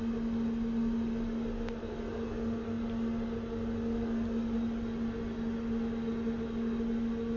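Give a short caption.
Deve Schindler hydraulic elevator's pump motor running with a steady hum.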